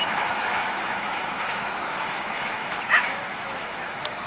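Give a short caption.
A distant express train of LHB coaches hauled by a WAP-7 electric locomotive runs away around a curve, giving a steady rushing rail noise.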